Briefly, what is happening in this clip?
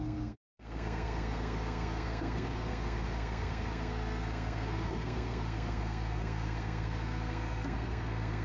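Diesel engines of a concrete mixer truck and a concrete pump running steadily.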